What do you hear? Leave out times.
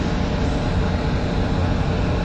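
Tren Ligero light-rail train running along the line: a steady, even rumble.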